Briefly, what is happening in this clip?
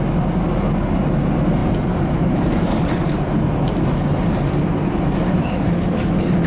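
Regional passenger train running, heard from inside the carriage: a steady low rumble of wheels and running gear, with scattered short clicks.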